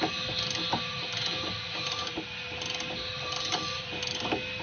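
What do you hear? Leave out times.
Wrench work on the power-steering pipe fittings of a Toyota Hiace rack and pinion: rapid, irregular metallic clicking as the fittings are tightened, over a steady hum.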